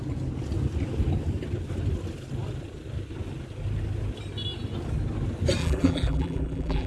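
A motor runs steadily with a low drone, and water spatters from a hose onto the ground. About five and a half seconds in comes a short clattering burst.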